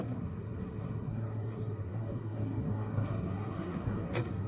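Steady low rumble of vehicle engines, with two sharp clicks, one just after the start and one near the end.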